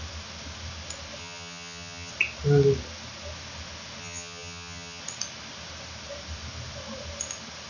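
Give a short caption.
Computer mouse clicking: about half a dozen faint, widely spaced clicks over a steady low hum.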